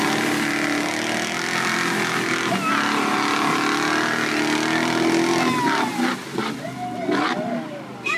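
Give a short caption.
Off-road 4x4 engines revving hard under load as a stuck Land Rover Discovery is towed out of deep water by a Toyota Land Cruiser.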